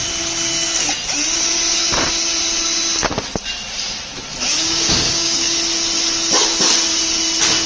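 Cordless drill-driver running in three stretches with short pauses between, a steady whine, as it drives small screws into plastic clips; a few light clicks in between.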